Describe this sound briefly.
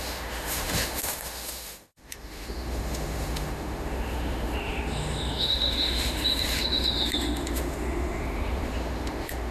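Hammock tree strap and a metal carabiner being handled: a few sharp clicks and rustles of webbing.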